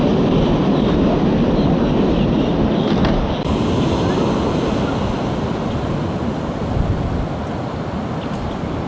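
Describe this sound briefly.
Wind buffeting the microphone over the steady wash of ocean surf.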